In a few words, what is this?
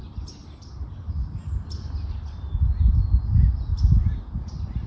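bird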